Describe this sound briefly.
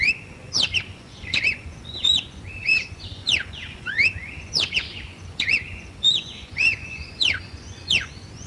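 Red-cowled cardinal singing.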